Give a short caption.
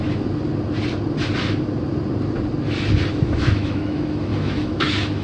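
Handling noises on a workbench.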